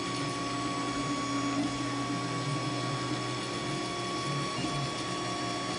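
3D printer running: a steady hum with several faint, even whining tones that break off briefly now and then.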